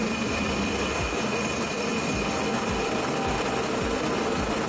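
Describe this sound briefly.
Homemade metal lathe running with a steel workpiece spinning in the chuck.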